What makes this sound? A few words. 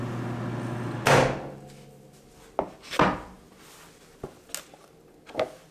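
cup noodle preparation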